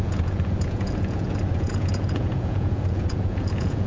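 Inside the cab of a 2002 Iveco Daily van on the move: a steady low drone of engine and road noise, with small clicks and rattles scattered over it.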